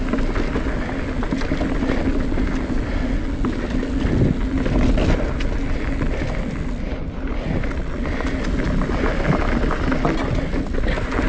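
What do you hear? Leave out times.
Ibis Ripley full-suspension mountain bike being ridden along a rough dirt trail: a steady rush of wind and tyre noise, with frequent small knocks and rattles from the bike over the ground.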